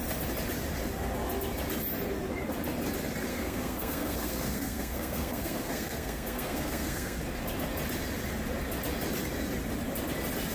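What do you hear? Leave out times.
Norfolk Southern freight train passing close.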